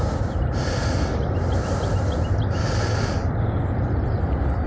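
A man breathing hard through his nose close to the microphone: three loud breaths about a second apart, then quieter. A steady low rumble runs underneath.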